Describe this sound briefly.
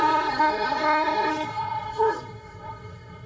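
Indian Railways locomotive horn.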